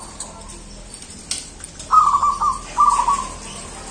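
Caged zebra doves (perkutut) cooing: short phrases of quick, evenly spaced notes, one tailing off at the start and two more about two and three seconds in.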